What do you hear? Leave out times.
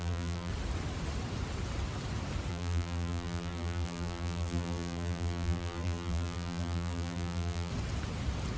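Heavy rain falling in a steady downpour.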